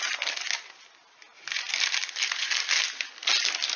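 Plastic packaging crinkling as it is handled: a bundle of small zip-lock bags of rhinestones and a clear plastic sleeve. The rustling stops briefly about a second in, then carries on.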